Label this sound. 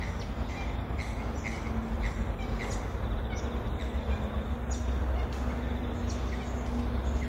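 bird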